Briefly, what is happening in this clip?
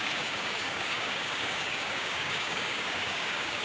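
Heavy rain falling steadily, with water pouring off roof eaves in streams and splashing onto a wet yard.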